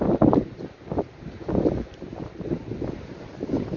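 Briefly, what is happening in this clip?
Wind buffeting the microphone.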